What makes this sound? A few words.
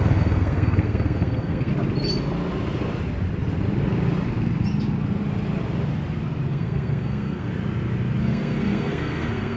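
motorcycle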